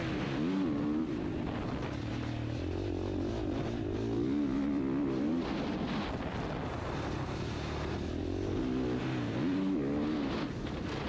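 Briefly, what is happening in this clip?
Husqvarna motocross bike's engine heard from on board, revving up and down over and over as the throttle is opened and closed around the track.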